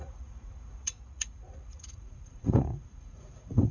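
Hand tools on metal at the engine's rear crankshaft seal housing: two sharp metallic clicks, then two heavier low knocks about a second apart, the loudest sounds here, over a steady low hum.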